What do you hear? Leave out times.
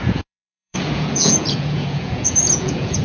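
Blue-crowned hanging parrot chattering: many short, high-pitched chirps and squeaks in loose bursts, over a low background rumble.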